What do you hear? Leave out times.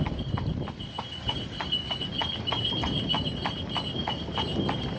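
A carriage horse's hooves clip-clopping on asphalt at a steady walking pace as it pulls a horse-drawn carriage, over a steady high-pitched tone.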